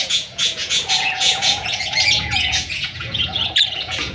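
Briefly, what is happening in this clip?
Lovebirds chattering and chirping: a dense run of shrill, high chirps and squawks with short lulls.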